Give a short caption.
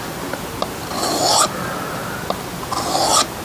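Mora knife blade being pushed across a wet 3000-grit waterstone.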